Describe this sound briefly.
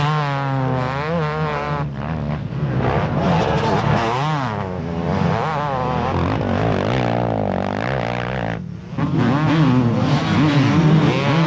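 Motocross bikes racing past one after another, their engines revving hard with the pitch swinging up and down as the riders work the throttle and gears.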